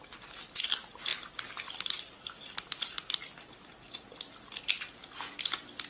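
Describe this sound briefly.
Fast typing on a laptop keyboard: rapid clusters of light key clicks with short pauses between the bursts.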